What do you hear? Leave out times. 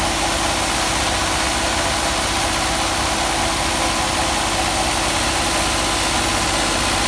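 Fiat 640's four-cylinder diesel engine running steadily under load, driving a wheat thresher through its PTO shaft, with the thresher running alongside. The sound holds a constant level throughout.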